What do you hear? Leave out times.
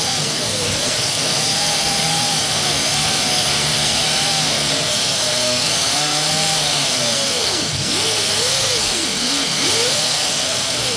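Air-powered angle grinder with a cutoff wheel cutting into a rusted exhaust flange nut and bolt. A steady air hiss runs under a whine whose pitch sags and wavers as the wheel bites.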